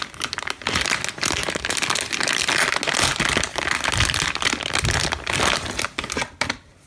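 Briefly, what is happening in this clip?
Clear plastic packaging bag crinkling and crackling as it is handled and opened and a squishy toy is taken out of it.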